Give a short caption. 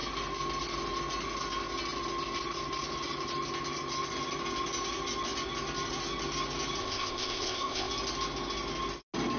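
Heavy Hankook CNC lathe turning a steel shaft: a steady machine hum with a high whine and a continuous fine crackle.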